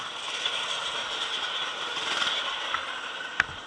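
A steady mechanical rattle that builds over the first second and eases near the end, with one sharp knock shortly before it ends.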